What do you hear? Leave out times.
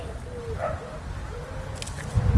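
A dog whining faintly in a few short, pitched calls.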